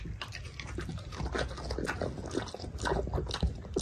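A pig chewing a strawberry: faint, irregular wet clicks and crunches of its jaws.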